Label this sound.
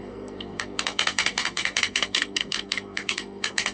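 clapper toy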